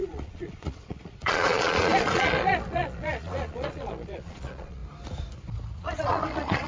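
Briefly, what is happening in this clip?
People shouting in raised, high-pitched voices.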